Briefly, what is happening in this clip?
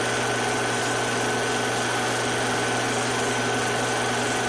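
Steady, loud motor whir with a constant high-pitched tone, unchanging throughout; nothing from the wrestling itself is heard.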